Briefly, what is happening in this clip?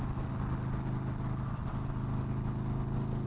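Indian Chief Bobber's Thunderstroke 116 V-twin, still on its stock exhaust, running at a steady cruise on the highway.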